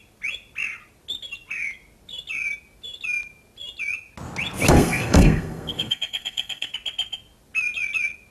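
Birds chirping in quick repeated short calls, broken about halfway by two loud bangs half a second apart, then a brief steady buzzing trill before the chirping resumes.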